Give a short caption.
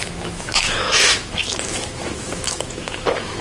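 Close-miked eating sounds: biting and chewing a slice of cheese burst pizza topped with paneer in gravy. The chewing is full of short sharp wet clicks, with a few longer crunchy bites of crust.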